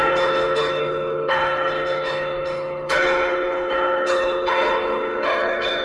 Tournai, Belgique - Tournai carillon
Pascaline Flamme playing at the Tournai carillon, in the belfry. It's a beautiful instrument.
Tournai, Belgium